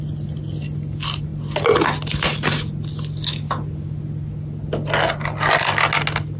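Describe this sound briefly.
Small plastic containers being handled and tipped, with beads and sprinkles rattling out onto slime: a string of short crackling, rattling bursts and clicks.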